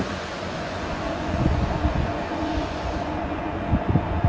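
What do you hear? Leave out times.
Sapporo Tozai Line 8000-series rubber-tyred subway train pulling out of the station.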